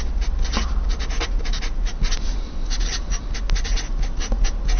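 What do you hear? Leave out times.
Marker pen writing words: a quick, uneven run of short scratching strokes as the tip is dragged across the board, letter by letter.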